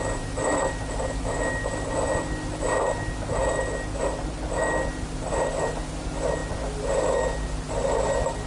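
Train passing, its wheels clattering over the rail joints in a muffled, even rhythm of about three beats every two seconds.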